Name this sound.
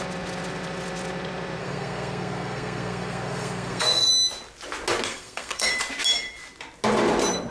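microwave oven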